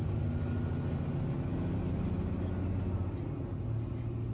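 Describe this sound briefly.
Diesel engine of a heavily loaded Peterbilt semi truck running down the road, heard from inside the cab.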